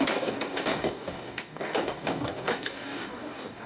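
Scattered sharp plastic clicks and knocks from the body of a Canon Pixma MG6120 inkjet printer as its top scanner unit is lifted open to get at the ink cartridges.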